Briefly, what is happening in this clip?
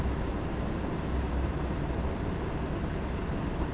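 Steady low rumble with a faint hiss over it, unchanging throughout.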